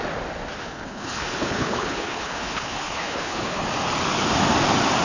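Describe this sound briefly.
Small Mediterranean waves breaking and washing up a sandy beach.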